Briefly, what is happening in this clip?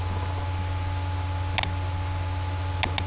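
Computer mouse button clicks, five of them unevenly spaced, each a quick double tick of press and release, over a steady low hum.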